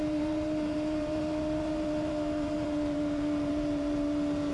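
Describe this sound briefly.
Kawasaki ZX-25R's 250 cc inline-four running at high revs through an SC-Project exhaust, a steady high-pitched note over wind rush.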